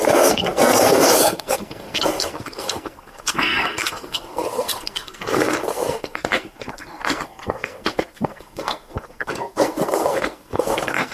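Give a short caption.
Two people slurping noodles.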